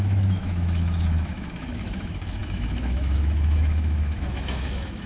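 Tractor engine running steadily as it pulls a trailer away, its low note stepping down a little about half a second in and again in the middle. Two short high chirps sound about two seconds in.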